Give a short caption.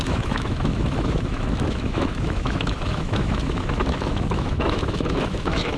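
Mountain bike ridden fast down rocky dirt singletrack: wind buffeting the camera microphone, tyres rolling over dirt and rock, and scattered clicks and knocks of the bike rattling over rocks.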